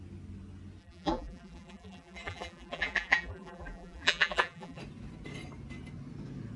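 Antique wooden hand plane being taken apart by hand: a single knock about a second in, then quick runs of sharp clicks and clinks as the rusty iron is worked loose and slid out of the wooden body.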